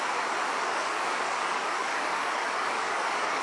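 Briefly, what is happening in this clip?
River rapids: white water rushing over rocks in a steady, unbroken rush.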